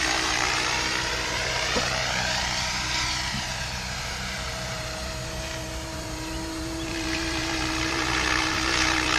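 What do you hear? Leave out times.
Goblin 700 radio-controlled helicopter flying overhead: a steady whine from its rotors with a whooshing sound that shifts up and down in pitch as it moves about.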